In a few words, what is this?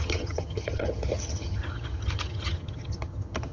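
packaging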